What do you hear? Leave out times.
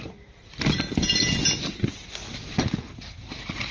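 A fabric duffel bag being unzipped and rummaged through.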